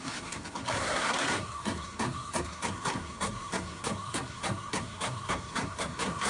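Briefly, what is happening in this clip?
Epson WorkForce WF-3640 inkjet printer starting a print job.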